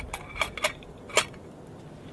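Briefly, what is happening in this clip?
Wood fire crackling in a small camp stove under a grill.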